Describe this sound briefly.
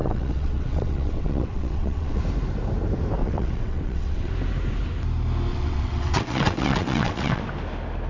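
Diesel engine of a Stryker-based Sgt Stout air defense vehicle running steadily.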